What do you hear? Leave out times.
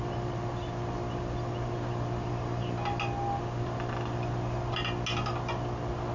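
Wrench turning out a sheared bolt that has been tack-welded for grip, with irregular sharp metal clicks and ticks in small clusters, over a steady low hum.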